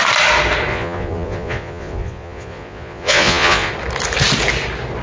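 Footsteps crunching and scuffing through litter and debris on a concrete floor: a loud crunch right at the start, then quiet, then a few more scuffing steps from about three seconds in.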